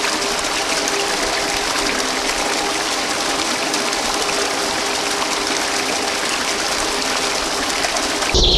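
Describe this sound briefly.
A faint, steady rushing hiss like running water.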